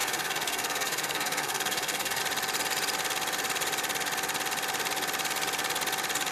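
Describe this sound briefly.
Super 8 film projector running: a steady mechanical whir and clatter with a constant whine, unchanging throughout.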